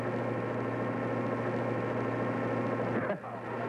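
A steady low hum with a busy, murmuring texture above it, dipping briefly about three seconds in.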